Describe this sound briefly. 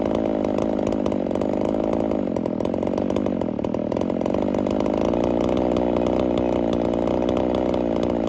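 Hybrid 50cc race chainsaw, a Husqvarna 50 with a Partner 5000 top end, running flat out in a log cut.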